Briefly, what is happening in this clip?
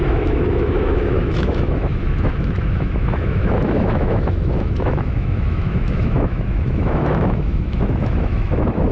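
Wind buffeting the microphone of a moving bicycle, a steady rumble throughout.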